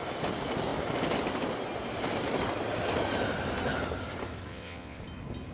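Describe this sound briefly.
VIA Rail passenger train rushing past, its wheels clacking over the rail joints.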